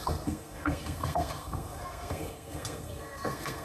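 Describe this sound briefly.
Chopsticks stirring thick red bean batter in a stainless steel bowl, knocking against the bowl in irregular clicks and taps.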